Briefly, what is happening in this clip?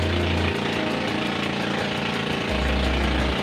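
Outrigger boat (bangka) engine running steadily under way, with wind buffeting the microphone in gusts.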